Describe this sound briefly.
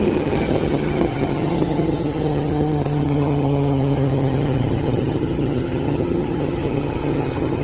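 Motorcycle engine running steadily with wind noise.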